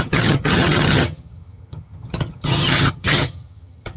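Cordless drill running in bursts as it drives a bolt into a mower-deck spindle housing: one burst of about a second, then two short bursts near three seconds in. The bolt is the wrong thread and strips its hole.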